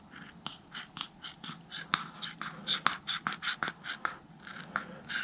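Scissors cutting through a rubber bicycle inner tube: a run of short faint snips, about four a second.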